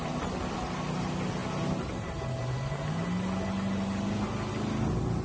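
Motorboat running at speed, its engine note under the rush of water and wind; a little under halfway through the engine's pitch rises and then holds.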